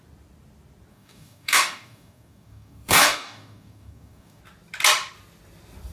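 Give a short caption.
Daisy Powerline 880 .177 pump-pneumatic air rifle being fired.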